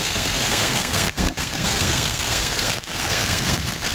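Heavy rain mixed with hailstones about two centimetres across pelting the asphalt road, a loud dense hiss that drops out briefly a few times.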